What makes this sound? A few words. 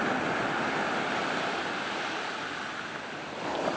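ocean waves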